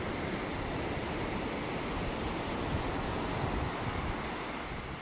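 Ocean surf breaking and washing up the beach: a steady rush that eases a little near the end.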